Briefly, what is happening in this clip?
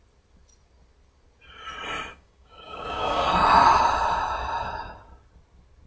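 A woman breathing deeply.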